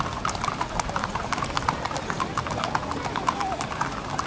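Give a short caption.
Horses' hooves clip-clopping at a walk on a paved path, many irregular steps from several horses being led round, with a steady murmur of people talking in the background.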